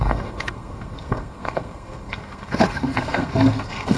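Items being rummaged through and handled in a dumpster: scattered light clicks and knocks, with one sharper knock a little under three seconds in.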